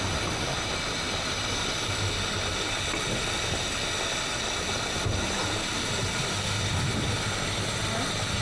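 Steady hiss of steam from a standing 15-inch-gauge steam locomotive in steam, with a few faint knocks.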